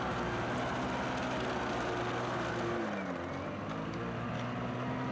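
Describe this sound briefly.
Ski-Doo 600 HO E-TEC two-stroke twin engine running at low speed, its revs rising and falling in repeated short blips as the snowmobile is driven slowly.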